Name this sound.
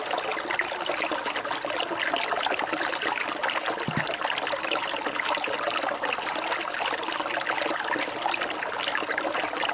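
running water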